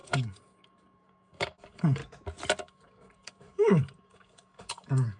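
A man eating a cherry Airhead taffy candy: sharp clicks and crackles of wrapper and mouth, with about four short hummed "mm" sounds, each falling in pitch.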